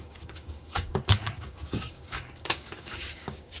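Scattered clicks, knocks and rubbing as a hand grips and wiggles a white PVC drain pipe among crumbling subfloor debris. The loudest knock comes a little over a second in.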